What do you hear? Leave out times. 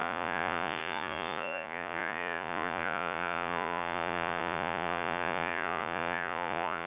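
HF radio receiver hiss and static through the transceiver's speaker, thin and narrow-band.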